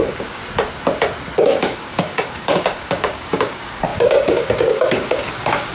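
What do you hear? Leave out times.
A plastic tub of crushed tomatoes handled and tipped over a skillet.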